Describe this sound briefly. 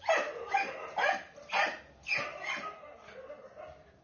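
Small dog, a Lhasa Apso, barking in quick runs of sharp barks with pauses between.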